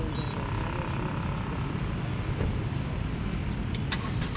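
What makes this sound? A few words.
outdoor ambience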